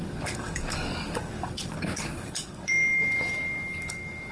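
Small clicks and smacks of eating rotisserie chicken, then about three seconds in a single bright notification chime starts suddenly and fades away slowly.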